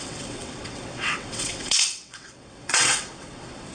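A plastic pry tool levering a glued smartphone battery loose inside an opened phone. A brief scraping comes about halfway in, followed by two sharp snapping clicks about a second apart as the battery frees from its adhesive.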